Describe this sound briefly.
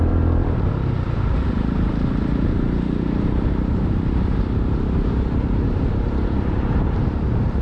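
250 cc Honda motorcycle engine running while riding, with a steady pulsing exhaust note.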